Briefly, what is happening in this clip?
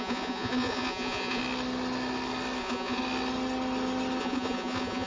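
Woodworking planer machine running with its built-in cup grinding wheel sharpening the planer blades: a steady motor hum under a grinding hiss.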